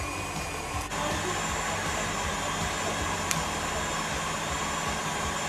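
KitchenAid Classic stand mixer running steadily, whisking egg whites for meringue. It steps up to high speed with a click about a second in, then holds an even motor whir.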